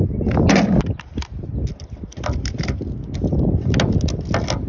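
Metallic clicks and clinks of a Colt Trooper .357 revolver being handled and loaded: the cylinder is swung open and cartridges go into the chambers one by one. A louder clatter comes just under a second in.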